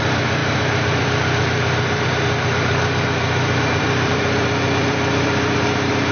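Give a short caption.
Diesel engine of a Cat 226 skid-steer loader running steadily.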